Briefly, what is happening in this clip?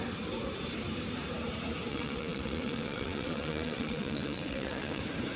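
Freight train hauled by an ET42 twin-section electric locomotive rolling past, its long string of open wagons making a steady rumble and clatter of steel wheels on the rails that grows slightly louder, with a faint high wheel squeal at times.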